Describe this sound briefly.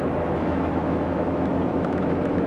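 Car driving on the road, heard from inside the cabin: a steady mix of engine hum and road noise with engine tones that drift slightly in pitch.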